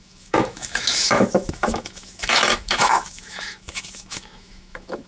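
Hard plastic parts of a Fluidmaster toilet fill valve being handled and knocked on a stone worktop: irregular clicks and clatters, the loudest about one and two and a half seconds in.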